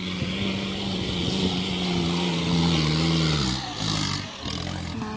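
Modified 4x4 jeep engine working hard as it climbs a sand dune, revs held high and then dropping about three and a half seconds in. Wheels spin and throw sand, adding a hiss that swells briefly as the revs fall.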